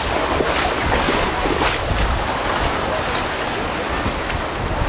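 Small waves washing and splashing in shallow surf, with wind noise on the microphone.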